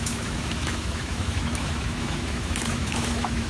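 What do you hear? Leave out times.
River water sloshing and splashing around a person wading waist-deep, with small scattered splashes and drips.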